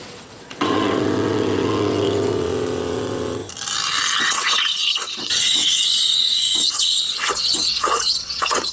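De'Longhi espresso machine: its pump buzzes steadily for a few seconds as it pulls the shots, then the steam wand hisses and splutters in a jug of milk for about five seconds as it froths, cutting off about a second before the end.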